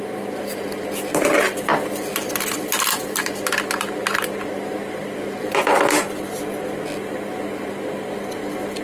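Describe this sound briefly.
Red acrylic Pibow Raspberry Pi cases being handled, their hard plastic layers clicking and clattering together.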